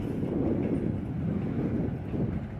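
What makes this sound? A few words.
freight train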